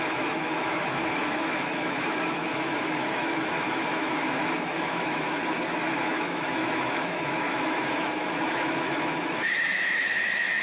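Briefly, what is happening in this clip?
Jet engines of F-16 fighters running on the flight line: a steady high-pitched turbine whine over a rushing noise, which jumps in pitch and loudness at several abrupt cuts.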